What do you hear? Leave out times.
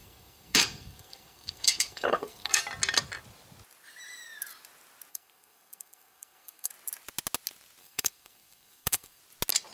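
Sharp clicks and light metal taps as a bent grille trim strip is pressed and levered with a small bar against a rolled spiked rubber mat on a wooden board.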